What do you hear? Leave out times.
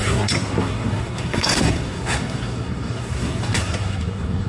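Rustling of heavy turnout gear and scattered metal clinks and clicks of SCBA harness straps and buckles as a firefighter handles a downed firefighter's gear.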